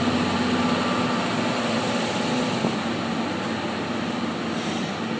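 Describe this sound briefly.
JNR Class C57 steam locomotive C57 180 arriving at a station.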